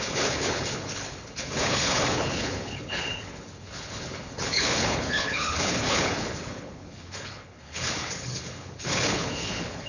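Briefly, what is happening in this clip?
Forklift engine running and revving in repeated surges while it works a stack of steel containers.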